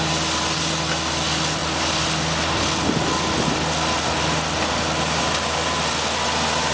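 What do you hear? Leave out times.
Oliver Super 77 tractor's six-cylinder engine running steadily under load, driving an Allis-Chalmers All-Crop 60 pull-type combine that is threshing wheat. The combine's machinery adds a dense mechanical din with a steady whine.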